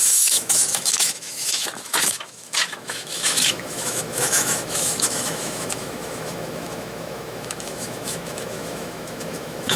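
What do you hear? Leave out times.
Paper trimmer's sliding cutter rasping along cardstock in several strokes.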